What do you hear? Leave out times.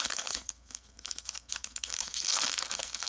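A foil booster-pack wrapper of Pokémon cards being crinkled and torn open by hand.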